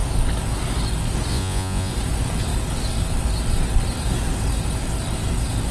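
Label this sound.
outdoor ambience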